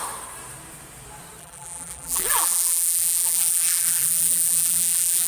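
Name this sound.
air tool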